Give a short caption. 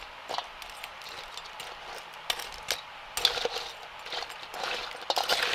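Metal spoon clinking and scraping against a stainless steel bowl as raw blue crabs are tossed in their seasoning marinade, the shells knocking together.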